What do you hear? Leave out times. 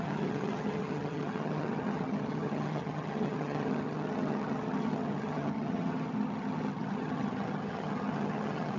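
Ferrari 458 Italia's V8 engine cruising at a steady highway speed, heard from inside the cabin over tyre and road noise. The engine gives an even drone whose pitch drifts slightly up and down.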